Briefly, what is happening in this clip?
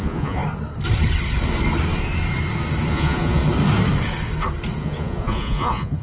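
Fighter-jet film soundtrack played through a home-theater speaker system.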